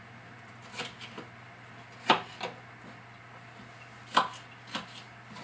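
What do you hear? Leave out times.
Kitchen knife chopping an onion on a wooden cutting board: a dozen or so sharp knocks of the blade hitting the board, unevenly spaced.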